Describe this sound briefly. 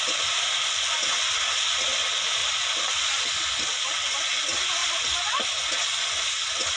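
Diced potatoes and spice pastes sizzling steadily in hot oil in a metal kadai, stirred with a metal spatula that scrapes the pan now and then. This is the masala being fried down with the potatoes until its raw smell is gone.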